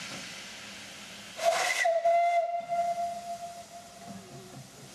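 Small narrow-gauge steam locomotive's whistle blown once: a burst of steam hiss, then a single steady note for about two seconds that fades away. Soft steam hiss runs underneath.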